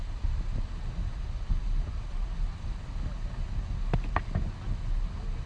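White water rushing over a river weir around a folding kayak's bow, a steady churning noise with a heavy low rumble. A quick cluster of sharp clicks comes a little past four seconds in.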